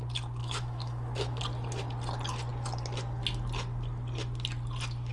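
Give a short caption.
Close-miked crunching and chewing of raw cucumber dipped in a wet, saucy seafood-boil sauce: repeated crisp, wet bites and crunches, some sharper than others, over a steady low hum.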